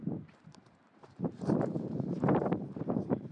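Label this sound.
footsteps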